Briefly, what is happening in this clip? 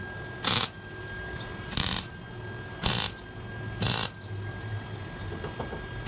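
A run of sharp metal knocks and taps.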